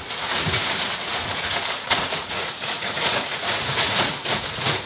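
Plastic garment packaging crinkling and crackling continuously as a new t-shirt is pulled out of its bag by hand.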